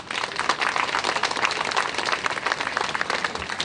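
Audience applauding: many hands clapping in a dense, steady patter that starts just after a brief pause.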